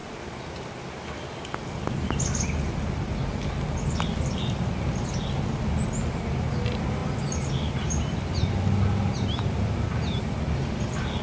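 Outdoor ambience: small birds chirping now and then with short high calls, over a low rumble that grows louder about one and a half seconds in, with a few faint clicks near the start.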